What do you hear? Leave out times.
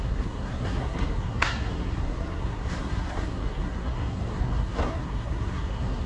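Steady low rumble of city traffic, with a few sharp clicks and knocks scattered through it.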